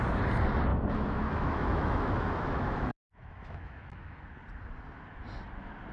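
Road traffic noise, loud at first, with a steady rush like a car passing close by. It cuts off suddenly about two and a half seconds in, leaving a much quieter background of distant traffic.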